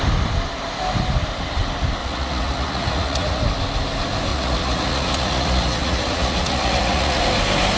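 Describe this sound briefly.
London Midland Class 172 Turbostar diesel multiple unit pulling out of the platform, its underfloor diesel engines running under power with the wheels rumbling on the rails.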